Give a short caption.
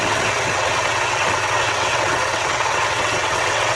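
Electric egg washer running: wash water churning and bubbling around a wire basket of eggs over a steady motor hum.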